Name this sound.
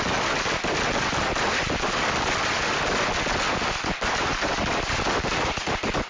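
firecracker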